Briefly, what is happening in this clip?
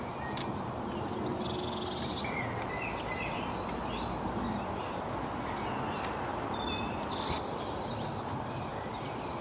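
Small garden songbirds chirping and singing in short, scattered phrases over a steady background rumble.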